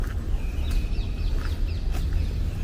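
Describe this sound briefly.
Small birds chirping and calling repeatedly in short, quick notes over a steady low rumble.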